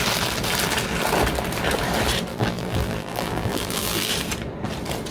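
Clear plastic packaging and a paper-backed diamond painting canvas crinkling and rustling as hands slide the canvas into its plastic sleeve and handle the packet, with a few sharp crackles along the way.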